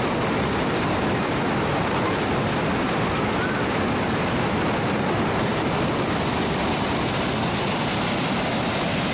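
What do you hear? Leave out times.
Terek River water rushing and churning over a concrete weir: a steady, loud rush of white water.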